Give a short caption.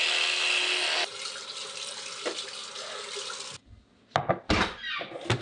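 Small clicks and knocks.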